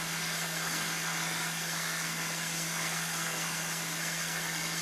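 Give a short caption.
Hot air rework station blowing steadily, a constant hiss of airflow over a low fan hum, as it heats the flight controller's MCU to melt the solder for removal.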